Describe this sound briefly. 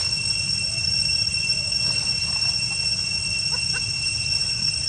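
A steady high-pitched insect drone, like a cicada chorus, runs without a break.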